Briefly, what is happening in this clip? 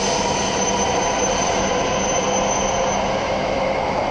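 W7-series Shinkansen pulling out with its traction motors whining, the whine rising slowly in pitch as it gathers speed.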